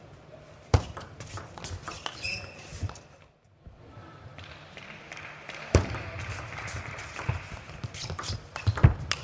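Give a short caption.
Table tennis rallies: the plastic ball clicking off the bats and the table in quick back-and-forth exchanges, point after point, with a few loud sharp hits standing out.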